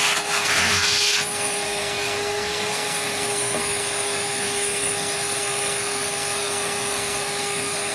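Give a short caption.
Hoover PurePower Enigma cylinder vacuum cleaner's motor running with a steady hum and a high whine.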